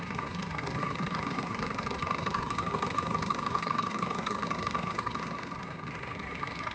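Scania K360 coach's rear-mounted five-cylinder diesel engine running as the coach drives off, growing a little louder midway and then easing off as it moves away.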